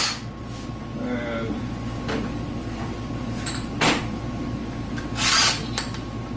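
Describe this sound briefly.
Cordless drill being handled and run: a series of clicks and several short spurts of the motor while a 1/2-inch bit is fitted in the chuck.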